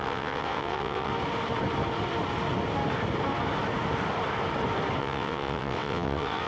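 Wind buffeting the microphone on a moving Nanrobot LS7+ electric scooter, over a steady high whine from the scooter's hub motors.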